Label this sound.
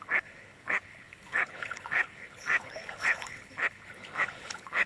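duck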